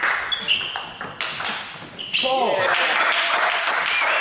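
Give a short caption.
Table tennis rallies.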